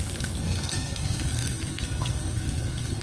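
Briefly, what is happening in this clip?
Food sizzling and frying in a steel pan, with utensils clicking and scraping against the pan, over a steady low rumble.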